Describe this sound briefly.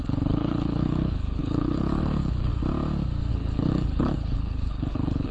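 Husqvarna dirt bike engine running under load as it is ridden, the throttle repeatedly closed and reopened.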